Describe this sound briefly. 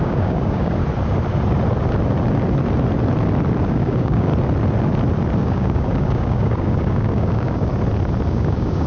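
Boat's outboard motor throttling up out of the channel.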